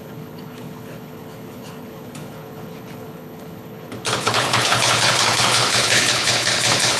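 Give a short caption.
Two steel spatulas chopping crushed potato chips into ice cream base on a frozen steel plate: a fast clatter of blade strikes on metal.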